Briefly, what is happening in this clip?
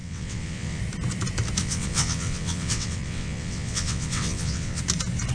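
Light, irregular clicking over a steady low rumble.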